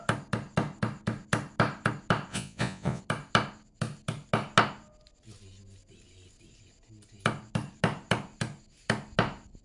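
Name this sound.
cleaver chopping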